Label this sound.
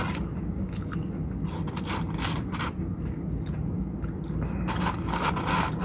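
chewing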